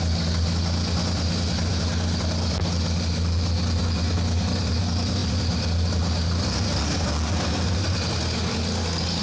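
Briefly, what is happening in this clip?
Jaguar 4.2-litre DOHC straight-six, converted from fuel injection to twin carburettors, running steadily on its first start-up.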